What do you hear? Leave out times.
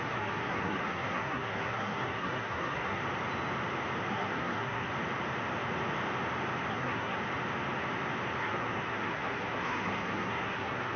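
A passenger train rolling past a station platform in heavy rain: a steady, unbroken rumble and rushing noise of the coaches' wheels on the rails mixed with the rain.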